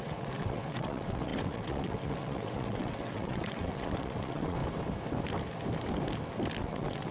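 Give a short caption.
Wind buffeting the microphone over the steady running of a 3D Tender Nividic rigid inflatable boat's engine at about 30 mph, with occasional short thumps as the hull hits the chop.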